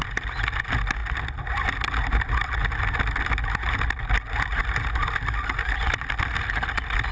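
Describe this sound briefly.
Radio-controlled car driving off-road: its motor runs steadily under a continuous gritty noise and a low rumble, with many small clicks and knocks.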